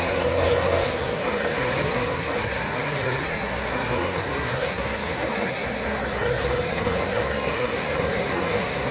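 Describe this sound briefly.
Praga V3S trial truck's engine working under load as the truck climbs a steep sandy slope, its pitch wavering with the throttle. It settles to a lower, steadier note for a while.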